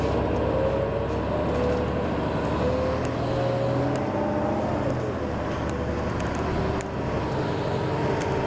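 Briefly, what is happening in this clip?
Diesel engine and drivetrain of a 2008 New Flyer D40LF transit bus heard from inside the cabin, with a whine that rises as the bus picks up speed and falls away as it slows.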